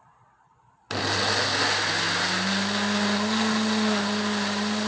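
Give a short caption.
Countertop electric blender running, blending a watermelon and vegetable smoothie. A few light knocks come first.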